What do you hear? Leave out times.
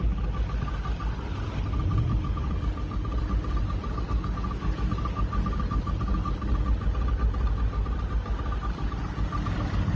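A small fishing boat's outboard motor running steadily under way, a constant droning note, with water rushing past the hull.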